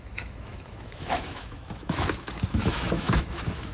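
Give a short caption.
Plastic bags and cardboard boxes being rummaged through by a gloved hand in a dumpster: irregular crinkling and rustling with sharp knocks.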